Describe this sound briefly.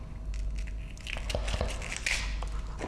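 Raw onion layers being pulled apart and peeled by hand, in scattered crisp snaps, tearing and crunching sounds.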